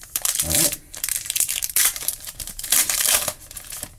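Foil wrapper of a Donruss Optic football card pack being torn open and crinkled, in several loud bursts of crackling with a short rip about a second in.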